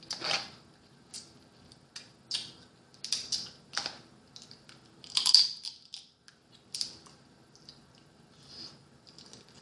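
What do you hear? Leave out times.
Boiled blue crab shells and legs being cracked and picked apart by hand.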